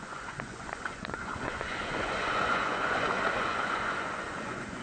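Shallow surf washing and swirling around a plastic kayak hull, with scattered small splashes and taps. The wash swells a little about halfway through.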